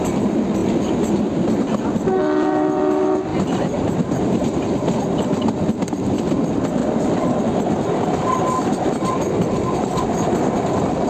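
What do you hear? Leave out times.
Kalka–Shimla narrow-gauge toy train running, its wheels clattering steadily over the rail joints, heard from the open coach window.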